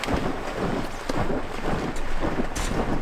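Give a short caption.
Duck quacking.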